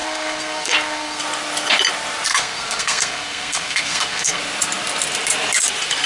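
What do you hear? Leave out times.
Light, irregular clicks and taps of small metal parts being handled while a small electric motor is taken apart by hand: wires, brush holders and screws knocking against the motor housing.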